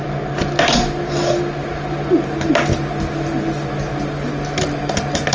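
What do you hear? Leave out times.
A fingerboard clacking on a tabletop.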